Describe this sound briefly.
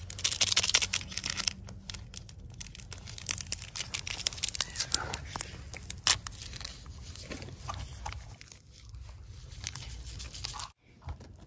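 Cooking fire crackling with sharp pops and crunches under a saucepan of noodles.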